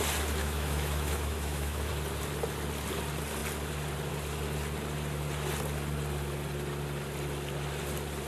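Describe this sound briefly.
Boat motor running steadily, with wind gusting on the microphone.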